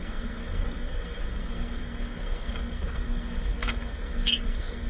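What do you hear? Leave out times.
Watercolor pencil scratching on a stretched canvas as petal outlines are sketched, over a low background rumble.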